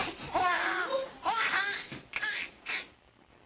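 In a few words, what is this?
baby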